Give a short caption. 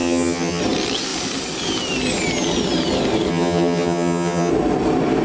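A large electric air compressor runs steadily.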